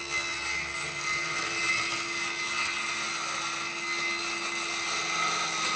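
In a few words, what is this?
circular saw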